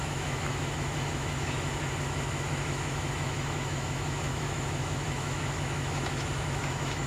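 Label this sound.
diesel locomotive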